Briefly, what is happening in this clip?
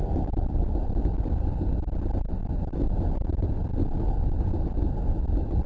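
207 series electric commuter train running at speed, heard from inside the front cab as a steady, loud low rumble of wheels on rail.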